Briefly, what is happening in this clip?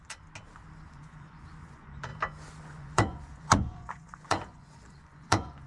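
Hammer striking a steel punch to drive out a bolt: many sharp metallic blows in irregular runs, some in quick succession, with short pauses between.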